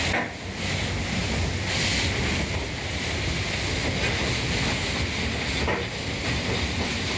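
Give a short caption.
Steady, loud mechanical noise with a hiss from a crane-mounted hydraulic brush-cleaning machine working inside an open coal gondola wagon. Its brush rollers sweep the walls while the crane's hydraulics run. The noise dips briefly a few times.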